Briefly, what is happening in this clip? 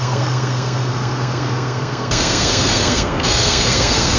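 A low, steady background hum.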